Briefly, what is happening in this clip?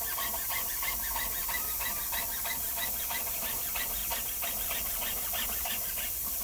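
Jeweller's piercing saw cutting a thin metal sheet on a wooden bench pin: a steady, rapid rasp of the blade's strokes, broken by four brief pauses.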